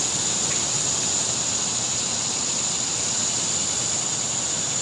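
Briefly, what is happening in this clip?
Steady high-pitched chorus of summer insects.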